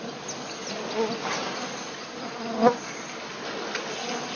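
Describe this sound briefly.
Flying insects buzzing close by.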